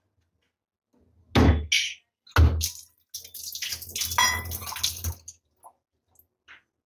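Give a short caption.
Stainless steel dishes clinking and clanking as they are handled.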